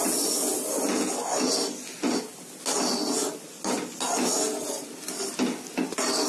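Metal spoon scraping and clinking against a metal kadai as semolina (rava) is stirred into boiling water, in irregular strokes with a few sharper knocks.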